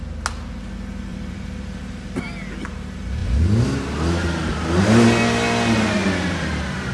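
White BMW 3 Series coupe's engine idling, then revved twice, the pitch rising and falling back each time, first about three seconds in and again about four and a half seconds in. A single sharp click comes just under half a second in.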